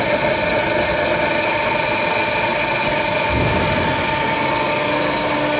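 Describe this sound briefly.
3D fence mesh welding and bending machine running with a steady machine hum made of several held tones.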